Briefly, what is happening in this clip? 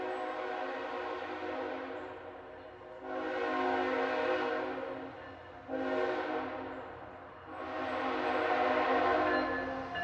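Locomotive air horn on a CSX ET44AH sounding the grade-crossing signal.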